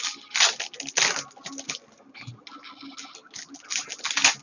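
Plastic-foil wrappers of Panini Contenders football card packs crinkling and tearing as they are handled and opened, in bursts of rustling around a second in and again around four seconds in.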